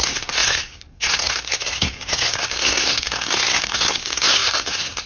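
Small plastic bags of diamond-painting drills crinkling as they are handled and sorted, with a brief pause about a second in.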